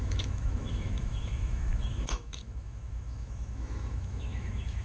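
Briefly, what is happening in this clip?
Small metal fishing-reel parts being handled and fitted back together during reassembly of an old Daiwa reel.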